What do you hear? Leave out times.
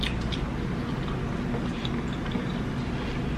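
Close-miked chewing of a mouthful of colossal shrimp.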